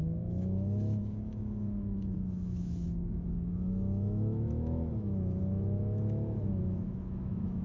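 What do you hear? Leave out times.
BMW M550d's quad-turbo 3.0-litre inline-six diesel heard from inside the cabin, pulling in a low gear. Its note rises and falls several times as the car speeds up and eases off.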